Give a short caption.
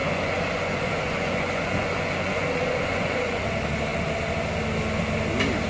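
Heavy diesel machinery, chiefly a Tata Hitachi crawler excavator's engine, running steadily under load as the excavator pushes on a stuck lorry's trailer.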